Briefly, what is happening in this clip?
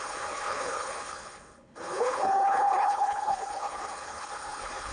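Hissy field recording played back in two clips that each start abruptly.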